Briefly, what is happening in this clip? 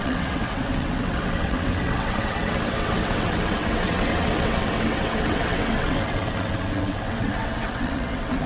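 Mercedes-Benz ML550's 5.5-litre V8 idling steadily, heard close over the open engine bay.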